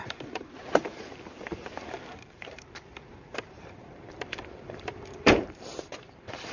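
Someone getting out of a truck: scattered knocks and rustling, then the truck door shutting with a loud thud about five seconds in, and steps on pavement.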